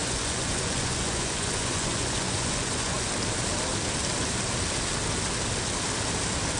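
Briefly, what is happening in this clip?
Steady, even rush of falling water, unchanging throughout.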